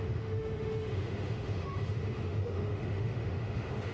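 Union Pacific double-stack container train's well cars rolling past close by: steel wheels running on the rails with a steady, loud noise.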